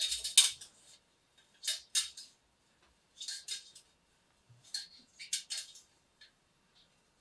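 Wire hook scraping inside a copper reflux condenser tube as it snares and drags out a wad of old stainless steel mesh packing, in repeated short metallic scratches and rasps.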